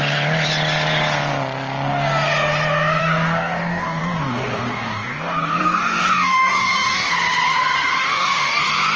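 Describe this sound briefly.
Cars drifting through a corner on a race track: tyres squealing in long, wavering screeches while the engines rev up and down. Several cars slide past.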